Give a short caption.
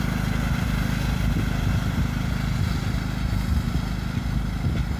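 John Deere lawn tractor's engine running steadily under load as it pulls a wheel rake, fading slowly as it drives away.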